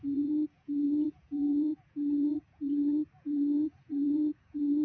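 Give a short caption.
Quail lure call.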